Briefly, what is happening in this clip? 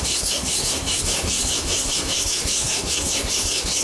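Steel knife blade being sharpened on a wet Tsushima Nagura Japanese natural whetstone. It is stroked rapidly and evenly back and forth, giving a rhythmic high scraping hiss of steel on stone through slurry.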